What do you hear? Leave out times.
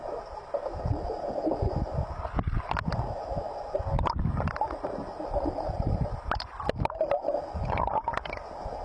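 Muffled gurgling and rushing of water around an underwater camera, with a few sharp knocks.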